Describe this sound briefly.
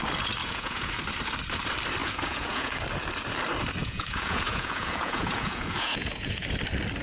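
A mountain bike riding a dirt and rock trail, heard as steady wind buffeting the microphone over tyres rolling across the ground. The bike rattles throughout with many small clicks and knocks.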